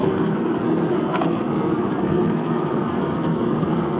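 A steady low hum with a hiss over it, unchanging throughout, with no distinct knocks or beeps.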